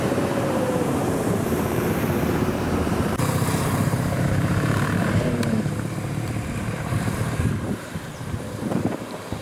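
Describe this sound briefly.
Road traffic engines.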